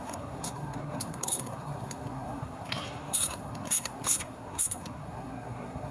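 Socket ratchet clicking in short strokes as the new distributor's hold-down bolt is tightened: a few light runs of clicks near the start, then four or five sharper bursts in the middle.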